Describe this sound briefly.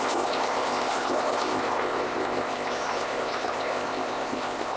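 Water rushing steadily in a waterfall stream.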